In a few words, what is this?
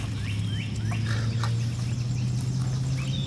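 animal calls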